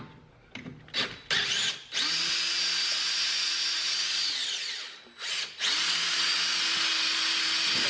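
DeWalt cordless drill boring into the head of a stripped brake-rotor retaining screw. It runs steadily in two bursts of a few seconds each with a short stop between, preceded by a few light knocks as the bit is set in the screw.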